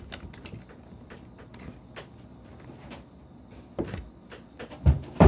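Computer keyboard keys clicking irregularly, a few presses a second, with two heavier thumps near the end.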